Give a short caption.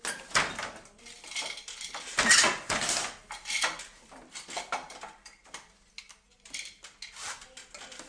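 Old loom being worked: irregular bursts of knocking and clattering.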